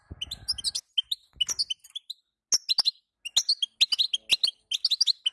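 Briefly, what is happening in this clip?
European goldfinch twittering: fast runs of high chirps and trills with short pauses between them.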